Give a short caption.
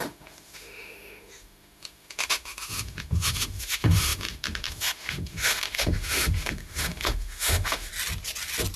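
Knife blade trimming the excess leather off the stitched seam of a leather knife sheath.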